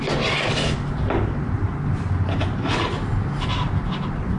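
Light handling noises: a few soft taps and rustles as a fog light is lifted out of its foam-lined cardboard box and turned over in the hands, over a low steady hum.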